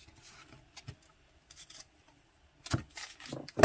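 Trading cards being handled: faint rubbing and sliding of card stock, with two louder short scrapes about three seconds in and near the end.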